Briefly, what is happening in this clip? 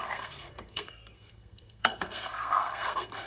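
Steel ladle scraping along the bottom and sides of a steel pot as thick kheer is stirred.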